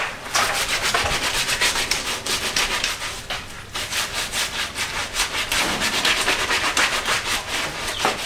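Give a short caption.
Hands rubbing and working cooked corn kernels in water to wash them: a continuous gritty rubbing with some water splashing.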